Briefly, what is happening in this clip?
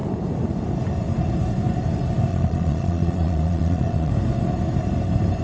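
Burner of a gas-fired forge running with a steady low rush and a faint steady tone, while a steel slab heats to red inside.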